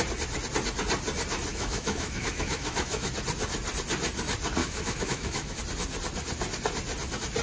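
A cloth towel rubbed briskly and without pause over an inflated balloon, a continuous run of quick rubbing strokes: the balloon is being charged with static electricity.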